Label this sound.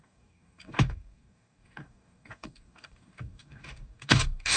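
cordless drill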